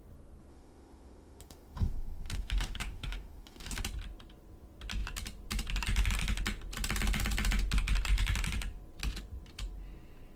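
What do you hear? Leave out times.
Typing on a computer keyboard.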